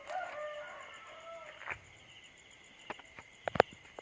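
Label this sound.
rooster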